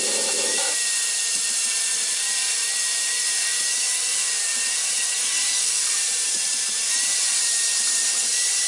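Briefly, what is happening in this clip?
Handheld angle grinder running steadily with a high motor whine, its disc grinding a head-knife blank clamped in a bench vise.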